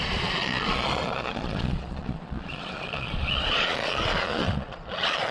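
Battery-powered RC drift truck driving hard on pavement: a rushing noise of motor and tyres that swells twice, a second or two each time, then a short burst near the end.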